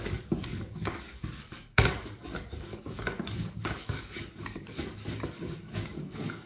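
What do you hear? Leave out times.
Food being worked by hand on a wooden surface: continuous rubbing and scraping.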